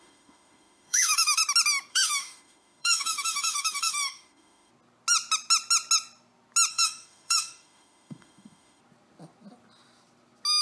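Yellow rubber squeaky toy squeaked in quick runs of short, high squeaks, several a second, in about five bursts with pauses between. A last short squeak near the end comes as the dog has the toy in her mouth.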